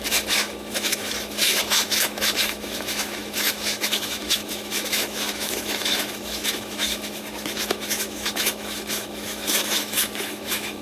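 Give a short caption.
Yu-Gi-Oh trading cards being flipped through by hand, card after card.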